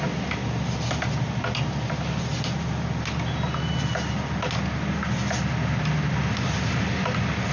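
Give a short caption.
Irregular light clicks and rattles of braided stainless steel sleeving being pushed and worked by hand along a rubber coolant hose, over a steady low hum.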